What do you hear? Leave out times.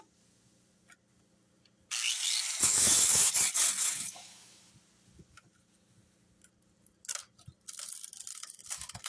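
Close, rough rubbing and scraping noises.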